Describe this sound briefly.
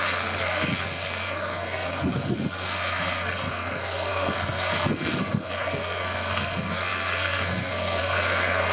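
Caterpillar Challenger MT875C tracked tractor's six-cylinder diesel engine running steadily under heavy load, pulling a Keeble Brothers breaker cultivator through stubble, with a few short knocks from the tracks and the cultivator.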